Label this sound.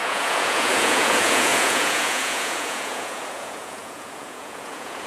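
sea waves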